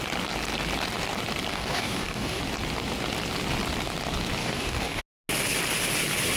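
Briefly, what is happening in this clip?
Steady rain falling and splashing on the ground.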